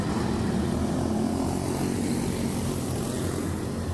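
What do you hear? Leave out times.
Several quarter midget race cars with single-cylinder Briggs & Stratton Animal engines running together around a small oval in a steady, buzzing drone.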